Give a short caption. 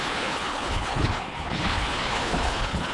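Wind buffeting the microphone on a fast ski descent, with the hiss of skis carving snow swelling and easing from turn to turn.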